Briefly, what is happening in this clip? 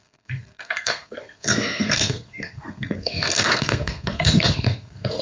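Plastic Lego bricks clicking and clattering as they are handled and pressed together on a wooden tabletop.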